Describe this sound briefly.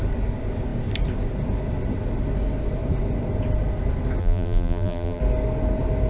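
A ScotRail Class 380 Desiro electric multiple unit running: a steady low rumble with thin whining tones from its traction motors that drift slightly in pitch, and a few brief knocks.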